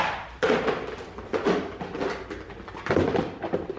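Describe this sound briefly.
Clear plastic storage bins and their snap-on lids being handled as a lid is taken off and swapped: an irregular string of hard plastic knocks, clicks and clatters.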